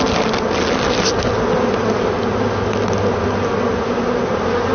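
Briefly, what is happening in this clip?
Dense, steady buzzing of many honeybees swarming over an opened hive, the colony stirred up by the hive being taken apart.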